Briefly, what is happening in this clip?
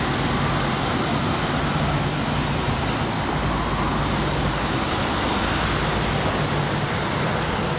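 Singapore Airlines Boeing 777-300's twin turbofan engines at takeoff power during the takeoff roll: a loud, steady engine noise with a constant low hum under it.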